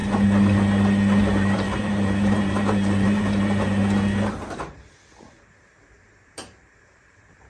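Arçelik 7103 Y front-loading washing machine tumbling its wash load: a steady motor hum with water and clothes swishing in the drum. The motor stops nearly four and a half seconds in and the drum rests between turns, with one sharp click a little later.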